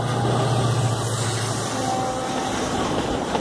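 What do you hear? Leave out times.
A WDG4D diesel-electric locomotive passes close by with a steady low engine drone.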